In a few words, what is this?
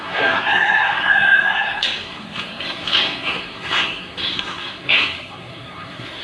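rooster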